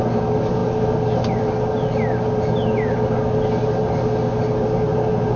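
A steady mechanical hum with one constant tone, and three short falling chirps about one and a half to three seconds in.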